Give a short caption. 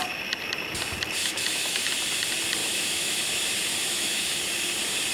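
High-voltage hiss and crackle from the EHT of a CRT monitor's flyback (line output) transformer, drawn at the anode cap.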